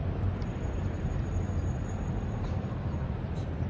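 Steady city traffic noise, a continuous low rumble with hiss. A faint, thin, high steady tone comes in shortly after the start and stops about three-quarters of the way through.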